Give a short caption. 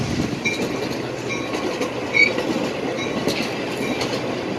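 Bilevel commuter train cars rolling past along the platform, wheels clacking over the rail joints.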